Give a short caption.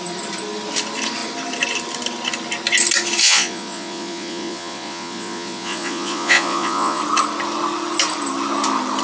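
Metal clicks and clinks of valve springs, retainers and keepers coming off a Deere six-cylinder cylinder head under a C-clamp valve spring compressor.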